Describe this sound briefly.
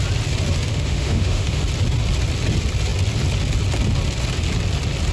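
Heavy rain hitting the windshield and roof of a moving car, heard from inside the cabin, over a steady low rumble of the car on the wet road.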